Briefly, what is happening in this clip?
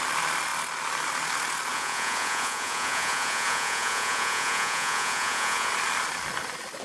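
Air pump blowing a steady rushing jet of air through a ratchet wrench's drive mechanism to clear dust out of it, with a faint steady hum underneath.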